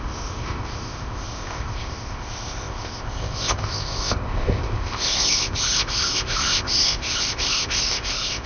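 Strong wind buffeting and rubbing on the microphone: a rasping hiss that pulses several times a second and grows much louder about five seconds in.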